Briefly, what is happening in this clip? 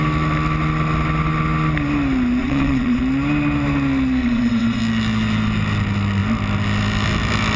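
Moto3 racing motorcycle engine heard onboard, held at high revs with a steady hiss of wind over the microphone.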